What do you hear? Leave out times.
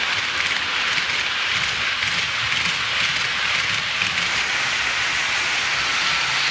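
HO scale model trains rolling over sectional track: a steady hiss and clatter of small metal wheels on the rails and rail joints.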